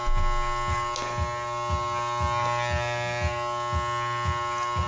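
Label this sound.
hair clipper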